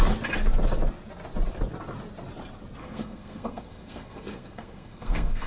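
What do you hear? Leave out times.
Rattling and knocking inside a moving MAN Lion's City hybrid city bus.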